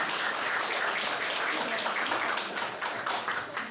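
Audience applauding, many hands clapping, thinning out near the end.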